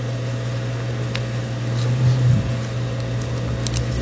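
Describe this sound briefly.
Steady low hum of a hot air rework station heating a phone's display to soften the glue, with a few faint sharp ticks as a plastic card prises the panel apart.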